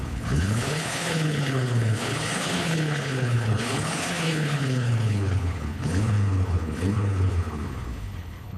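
Turbocharged, forged 2.2-litre eight-valve Chevrolet Vectra engine revved about five times in free rev through a full 3-inch exhaust, the last two blips short, then settling back to idle near the end. A faint turbo whistle rises with the bigger revs.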